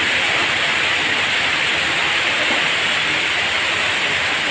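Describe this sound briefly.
Heavy rain pouring down and muddy floodwater rushing through a street: a loud, steady rush of water.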